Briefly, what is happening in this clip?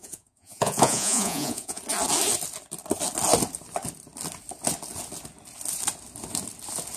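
Plastic shrink-wrap on a laptop box being worked loose and torn off.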